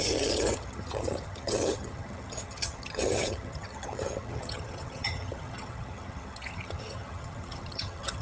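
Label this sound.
eating noodles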